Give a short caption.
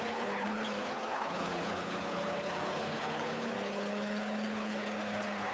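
Race car engine heard from inside the cockpit at speed. Its pitch climbs under acceleration and drops back several times, at gear changes and lifts for corners, over a steady rush of tyre and wind noise.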